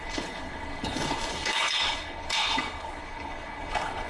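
Metal parts knocking and clinking together as they are handled in a box, several clanks with a short metallic ring, the loudest about two seconds in and another half a second later.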